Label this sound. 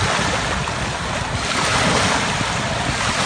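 ocean waves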